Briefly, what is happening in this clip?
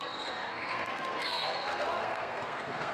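Sound of a basketball game in play: many voices from players and spectators talking and shouting over one another, and a basketball bouncing on the court.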